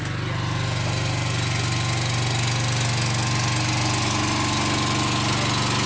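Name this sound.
truck engine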